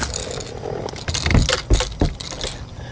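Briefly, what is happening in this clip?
A spotted bass being landed and handled in the net over the side of an aluminum boat: metallic jangling and clinks, with a few sharp knocks.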